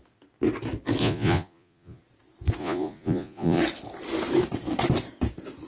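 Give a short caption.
Packing tape on a cardboard box being cut with scissors and the flaps pulled open: irregular snips, scrapes and tearing rustles.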